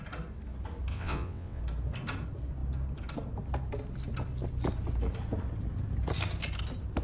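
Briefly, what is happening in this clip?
A small mechanical robot dog's yips and whimpers among many light metallic clicks and clanks.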